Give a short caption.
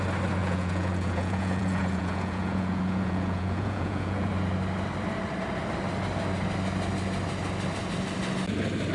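Kubota rice combine harvester running in the field as it cuts rice, a steady engine and machinery drone.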